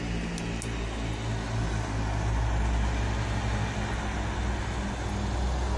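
Distant city road traffic heard from high above: a steady low rumble and hum that swells a little about two and a half seconds in. A pair of short, high ticks sounds about half a second in.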